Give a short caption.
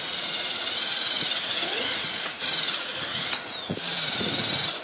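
Corded electric drill boring into wood.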